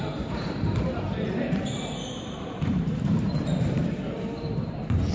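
A basketball bouncing on a hardwood gym floor amid players' indistinct voices, echoing in a large hall, with one loud thud near the end.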